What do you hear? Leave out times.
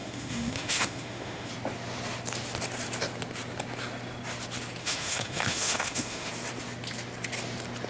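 Pokémon trading cards from a freshly opened booster pack being handled and sorted by hand: scattered short rustles and clicks of card stock, over a faint steady low hum.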